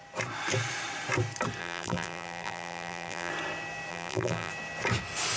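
Handling noise from working close to the engine: a few scattered light knocks and clicks, the loudest two about four and a half seconds in, over a faint steady whine.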